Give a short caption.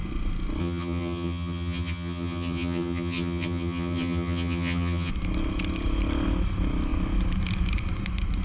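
Motorcycle engine running steadily under way.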